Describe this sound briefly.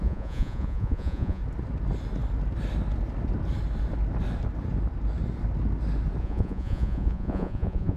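Heavy wind buffeting on the microphone of a fast-moving camera: a loud, steady low rumble with noisy hiss that rises and falls in gusts.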